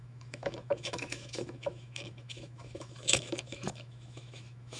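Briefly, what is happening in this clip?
Kittens playing with toys and the cat tree: a scatter of sharp clicks, knocks and crinkles, a few of them loud, over a steady low hum.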